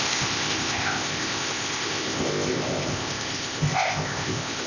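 Heavy downpour: rain pouring onto the street and pavement in a steady hiss, with a low rumble underneath.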